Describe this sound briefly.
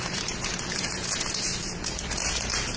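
Foil wrapper of a trading-card pack crinkling in the hands as it is worked open, with scattered crackles.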